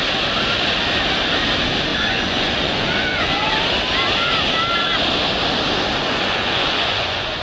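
Surf washing steadily onto a sandy beach, with distant voices and shouts of people on the beach, most of them in the middle.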